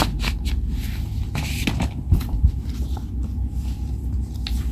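CD cases being handled: scattered light plastic clicks and taps, with a short rustle about one and a half seconds in.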